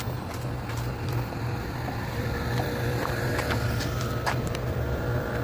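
Steady low rumble of outdoor background noise, with faint steady tones in the middle and a few scattered faint clicks.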